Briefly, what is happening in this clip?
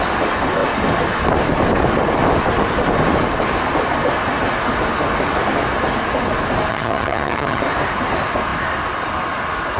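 Humsafar Express passenger coaches rolling past on the track, a steady rumble of wheels on rails.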